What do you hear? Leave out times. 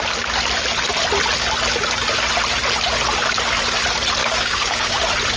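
Steady trickling and splashing of water pouring into a small fish pond, with a faint steady hum underneath.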